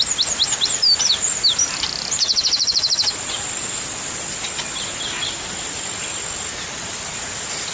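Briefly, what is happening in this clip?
Birds chirping in quick falling notes, starting suddenly a moment in.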